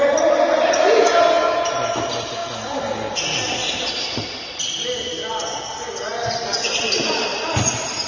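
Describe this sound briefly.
Futsal ball being kicked and bouncing on a hard indoor court, with short high squeaks of shoes on the floor and players shouting, echoing in a large hall.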